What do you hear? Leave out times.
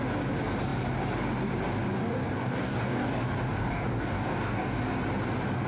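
Loud, steady din of a crowd's voices at a live event, with no breaks.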